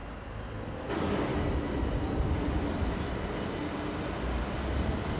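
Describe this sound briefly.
Town street traffic ambience.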